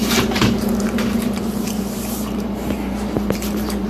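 Eating and handling sounds of pizza at a metal baking sheet: soft, squishy chewing with a few sharp clicks of food and dishes being handled, over a steady low hum.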